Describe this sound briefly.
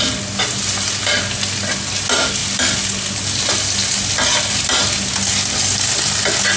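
Eggs sizzling in hot oil in a nonstick wok while a metal spoon stirs and breaks them up, clicking and scraping against the pan many times.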